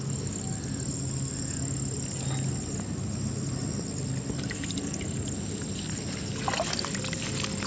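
A steady, high-pitched insect drone, with small splashes and a trickle of water near the end as hands scoop snails out of shallow water.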